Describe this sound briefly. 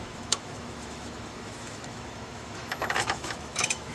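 Metal hand tool clicking and clinking against the serpentine belt tensioner as it is levered to slip the belt onto its pulleys: a couple of single clicks.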